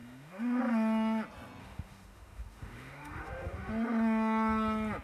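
Shorthorn cattle mooing: two long calls, each rising at the start and then held level, the second longer than the first.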